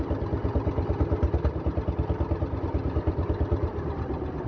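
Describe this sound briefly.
Engine of a small wooden passenger boat under way, running steadily with a fast, even putter.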